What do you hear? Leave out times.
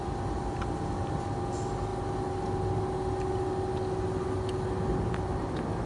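A steady machine hum over a low rumble.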